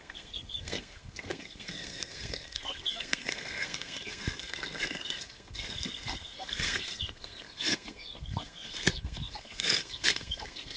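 Birds clucking and chirping in short high calls, with scattered knocks and rustling throughout.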